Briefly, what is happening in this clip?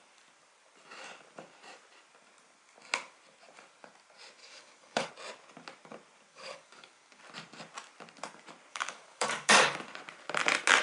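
Cardboard shipping box being handled and torn open: scraping, rubbing and tearing of cardboard and packing tape, with sharp clicks.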